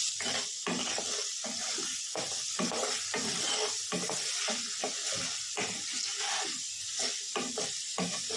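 Shallots, green chillies and curry leaves sizzling in hot oil in a non-stick pan while a spatula stirs them, scraping the pan in short, irregular strokes about twice a second.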